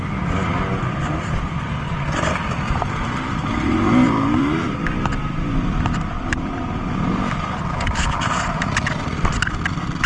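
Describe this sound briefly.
Dirt bike engines revving up and down again and again, with scraping and clatter as sticky clay is dug by hand out of a mud-packed front wheel and fork.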